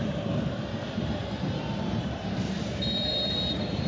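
Steady stadium crowd noise from the football ground, a low even murmur, with a short high whistle blast about three seconds in.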